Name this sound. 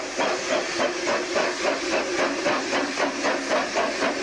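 steam locomotive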